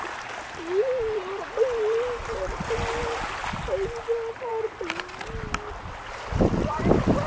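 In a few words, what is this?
voice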